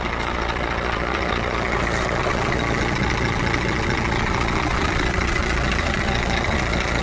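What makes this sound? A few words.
truck engine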